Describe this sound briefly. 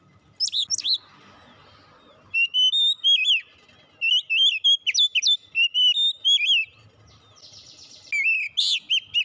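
Oriental magpie-robin singing loudly in repeated short bursts of quick, rising and falling whistled notes, with short pauses between, broken a few times by harsh, scratchy passages.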